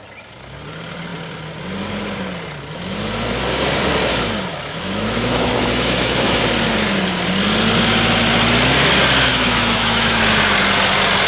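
Nissan Navara PRO-4X pickup's diesel engine pulling the truck slowly up onto the grass, revs rising and falling again and again as it climbs, growing louder as it comes close.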